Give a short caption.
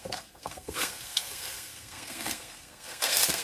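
Rocks and soil being shifted by hand: irregular scrapes, knocks and clatters of stone.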